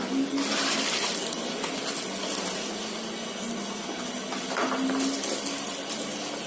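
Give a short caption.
Packaging being handled: a plastic bag crinkling and cardboard rustling in short bursts over a steady hiss.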